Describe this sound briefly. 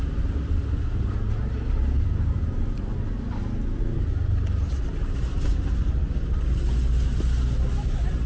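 Steady low rumble of a car's engine and tyres heard from inside the cabin as it creeps through a car park.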